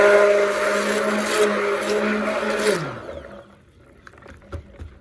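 Electric stick blender running steadily in cold-process charcoal soap batter, then switched off about three seconds in, its motor winding down with a falling pitch. Light knocks follow as the blender head is moved about in the plastic bucket.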